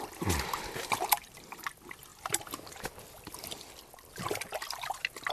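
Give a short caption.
Water sloshing and dripping in an ice-fishing hole as a small lake trout at the surface is grabbed by hand and lifted out.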